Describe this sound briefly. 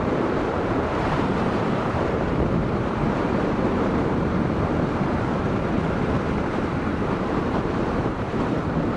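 Steady wind rush buffeting the microphone of a Yamaha YB125SP motorcycle cruising along at road speed, with the bike's small single-cylinder engine running underneath.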